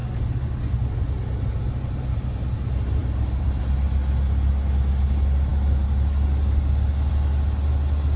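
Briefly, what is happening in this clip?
Car engine and tyre noise on a snow-covered road, heard from inside the cabin: a steady low drone that shifts in pitch several times as the car speeds up and slows down.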